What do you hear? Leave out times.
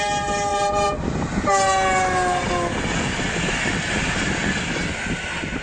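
Traxx electric locomotive at the head of an Interregio passenger train sounding its horn in two chords.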